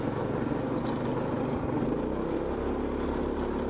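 Predator 212cc single-cylinder four-stroke engine on a go-kart running steadily at speed on its gasoline carburetor, with the engine note evening out about halfway through.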